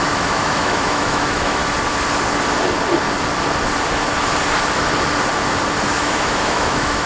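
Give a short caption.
RC model airplane's motor and propeller as heard through its onboard camera.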